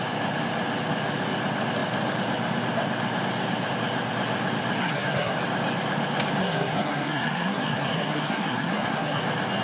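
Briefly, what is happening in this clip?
Cross Country Class 221 'Super Voyager' diesel multiple unit standing at the platform with its underfloor Cummins diesel engines idling steadily.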